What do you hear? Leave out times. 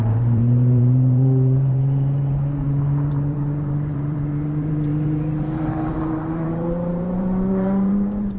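Nissan GT-R R35's twin-turbo V6 heard from inside the cabin while driving.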